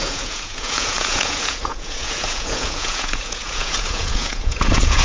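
Downhill mountain bike tyres rolling and sliding through dry leaf litter: a steady crackling rustle with scattered small clicks, getting louder about five seconds in with a low rumble underneath.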